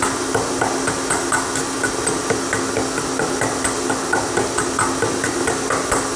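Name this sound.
mixing bowl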